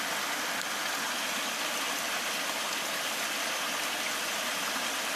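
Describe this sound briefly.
Steady rushing of a nearby stream flowing over rocks.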